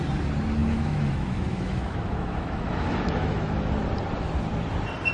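Steady rumble of road traffic and car engines.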